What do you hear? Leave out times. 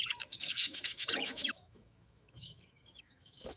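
Budgerigar in a clay-pot nest.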